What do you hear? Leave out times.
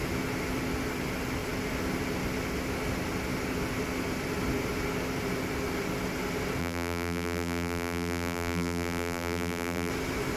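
Steady hum and low rumble of an idling car, heard from inside it, with a constant drone that does not change.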